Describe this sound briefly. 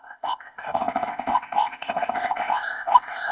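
White-breasted waterhen calling.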